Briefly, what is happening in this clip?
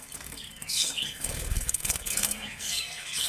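A colony of caged lovebirds fluttering their wings and chattering in short, sharp, high-pitched chirps.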